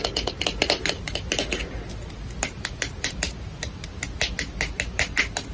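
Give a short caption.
Fingertips and nails tapping rapidly on a small white box, in several runs of quick light clicks with short pauses between.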